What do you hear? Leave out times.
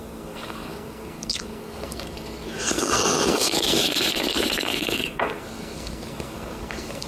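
Tea being slurped from small tasting cups, drawn in noisily to aerate it over the tongue.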